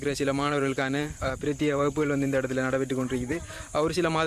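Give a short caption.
A man speaking continuously to the camera, most likely in Tamil, with only brief pauses.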